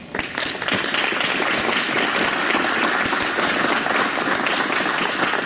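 Audience applauding: dense, steady clapping that starts just after the opening.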